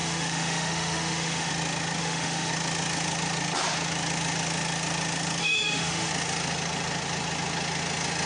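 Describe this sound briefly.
Manitou TLB 740S backhoe loader's diesel engine idling steadily.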